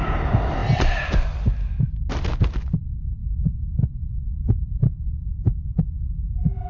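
Dramatic film score: a low throbbing drone with a heartbeat-like double thump about once a second, a quick run of sharp clicks about two seconds in, and a sustained high tone coming in near the end.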